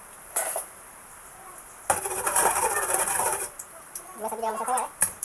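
Metal kitchen utensils clattering: a steel ladle is handled and set down on a plate beside the stove. There is a short rattle about half a second in, a louder clattering stretch of about a second and a half from about one and a half seconds in, and a sharp click near the end.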